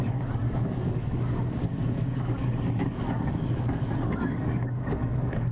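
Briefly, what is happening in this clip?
Zierer Tivoli family roller coaster train running along its steel track, heard on board: a steady low hum and rumble of the wheels and drive that holds at an even level throughout.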